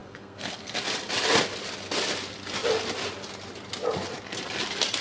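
Clear plastic parts bag crinkling and crackling irregularly as gloved hands open it and pull out a replacement return spring, starting about half a second in.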